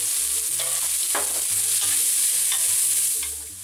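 Sliced leek frying in hot olive oil in a pot, a steady sizzle, with a few short knocks of the leeks being moved about. The sizzle dips briefly near the end.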